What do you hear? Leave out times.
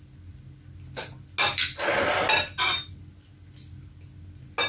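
A metal spoon clinking against a glass bowl of mung bean soup as it is scooped: scattered light clinks.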